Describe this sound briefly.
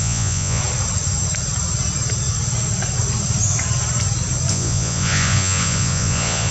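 Steady, high-pitched insect chorus that does not let up, over a low background rumble, with a few faint brief sounds.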